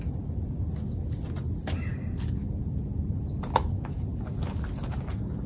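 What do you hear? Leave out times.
Garden ambience: birds call now and then over a steady high-pitched drone.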